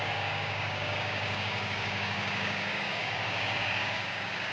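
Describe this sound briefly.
Ship's diesel generator engine started from its control panel: it comes to life at once and runs steadily. This is its test run after an oil and fuel filter change.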